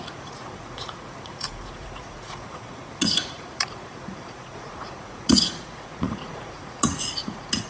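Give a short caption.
Close-miked eating of pancit bihon rice noodles: quiet chewing and mouth sounds.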